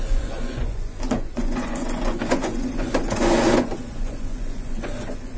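HP Smart Tank 515 inkjet printer initializing: its mechanism whirs and clicks several times, with a louder whirr about three and a half seconds in. It is a smooth start-up with the E3 error cleared.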